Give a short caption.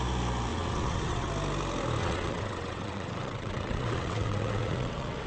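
Tractor diesel engine running under load while pulling a rotary tiller through wet soil.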